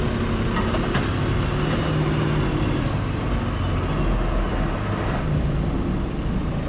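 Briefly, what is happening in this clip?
Six-cylinder diesel engine of a Volvo FE 320 lorry running steadily, its pitch shifting slightly, while the Hiab loader crane works off the engine to unload. A few faint clicks and knocks are heard.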